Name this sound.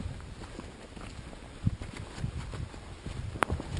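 footsteps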